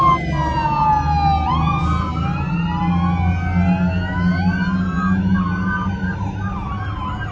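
Several emergency-vehicle sirens wailing at once, their pitches rising and falling out of step with one another, over the low rumble of passing vehicles. Near the end one siren switches to a fast warbling yelp.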